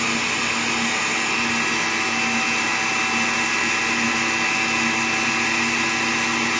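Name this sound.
spice grinder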